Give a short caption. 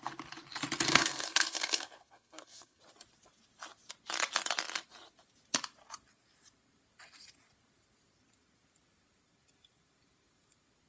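Hollow plastic Easter eggs clattering and knocking against each other and the plastic tub as they are handled and opened, in several spells of rattling with quiet stretches between.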